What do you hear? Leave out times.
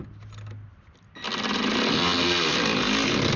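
Cordless impact driver tightening bolts in several runs of rapid hammering.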